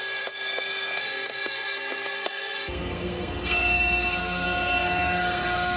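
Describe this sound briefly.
A thickness planer running steadily, with a few light clicks.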